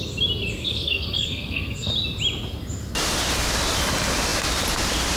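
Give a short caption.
Small birds singing in the background, many short high chirps overlapping in quick succession.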